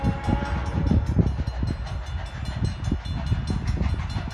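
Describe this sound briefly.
Steam locomotive working: a low, continuous exhaust rumble with uneven thumps.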